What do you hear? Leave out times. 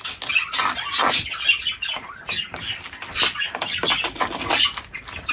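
Young cockatiels scratching and pecking in sand strewn with seashells: irregular rustling of sand and small clicks of shells and beaks, on and off.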